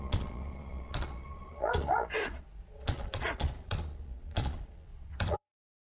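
A door's deadbolt and lever handle rattling and clicking as the lock is worked, a string of sharp metallic clicks and knocks. A dog barks twice about two seconds in. Near the end the sound cuts out briefly and a faint steady hum follows.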